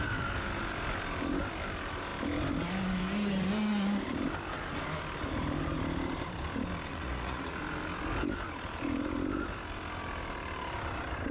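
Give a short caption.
Beta enduro motorcycle engine running and revving up and down while riding, over a steady rushing noise.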